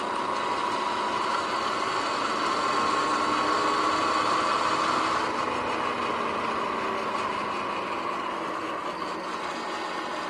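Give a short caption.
Sur-Ron X electric dirt bike under way: its motor and drivetrain whine in several tones that rise and fall together as the speed changes, over a steady rushing noise. The bike's bearings are noisy, as the rider calls them.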